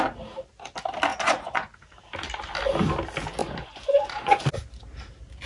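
Scattered light clicks and taps of plastic toy pieces being handled on a toy pirate ship.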